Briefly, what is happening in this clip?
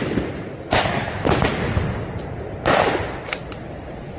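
Blank gunfire: irregular single rifle shots and short rapid machine-gun bursts.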